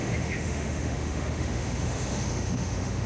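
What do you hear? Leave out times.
Street traffic: a steady low engine rumble from cars passing through an intersection.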